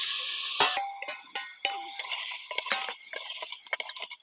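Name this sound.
cooking pot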